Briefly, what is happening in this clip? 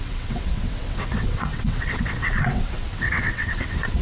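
MaJohn T5 fountain pen's medium nib writing on Oxford Optik notebook paper: a faint scratch of pen strokes with a few light ticks as the nib lifts and lands. The nib is really smooth, with a tiny bit of feedback.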